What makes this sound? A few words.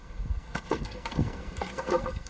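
handling noise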